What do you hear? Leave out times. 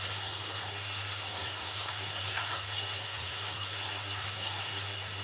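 Chicken pieces in a spiced gravy sizzling steadily in a nonstick pot, with a wooden spatula stirring and knocking against the pan.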